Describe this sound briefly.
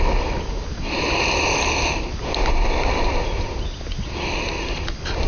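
A bass being brought into a boat and unhooked by hand from a crankbait: scattered scrapes and knocks of handling.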